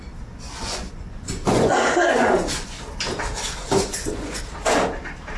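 Foam packing and plastic wrap rustling and squeaking as they are handled, with a loud squeaky scrape about one and a half seconds in and a shorter one about four and a half seconds in.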